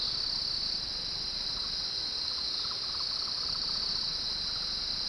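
Steady, high-pitched drone of forest insects, with a faint rapid pulsing trill about two to three seconds in.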